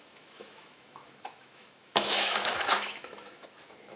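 Handling noise from opening a cardboard box or moving the camera: a few faint clicks, then a sudden loud rustling scrape about two seconds in that fades away within a second or so.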